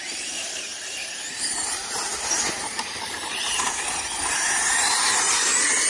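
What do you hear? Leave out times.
Losi 5ive-T 1/5-scale RC truck with a Lehner brushless motor on 12S, its motor whining as it accelerates and its tyres throwing up loose sand.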